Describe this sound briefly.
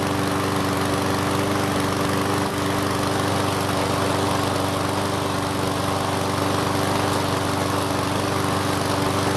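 Powersmart walk-behind mower's engine running steadily at a constant speed just after a cold start, its cleaned carburettor now delivering fuel.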